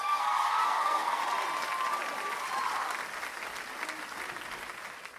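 Audience applauding and cheering with whoops, breaking out a moment in and slowly fading toward the end.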